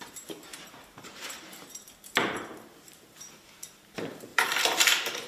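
Thuds and knocks of a person coming in through a door and moving about on a wooden stage floor: a sharp thud about two seconds in, then a louder clatter about a second before the end.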